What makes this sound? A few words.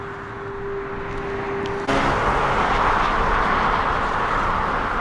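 traffic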